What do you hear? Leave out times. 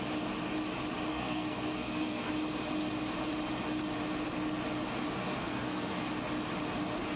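Bus engine and road noise heard from inside the driver's cab while cruising on the highway: a loud, steady drone with a strong hum that sinks very slightly in pitch, over a constant rush of noise.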